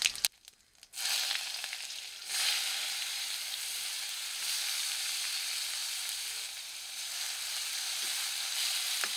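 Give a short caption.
Mustard seeds crackling and popping in hot oil in an iron kadhai.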